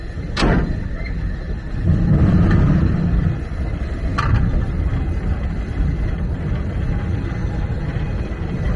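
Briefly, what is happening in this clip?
Passenger carriage of a steam-hauled heritage train getting under way: a few light knocks.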